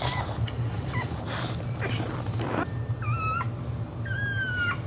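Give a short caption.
A dog whimpering and squealing in high-pitched, rising cries.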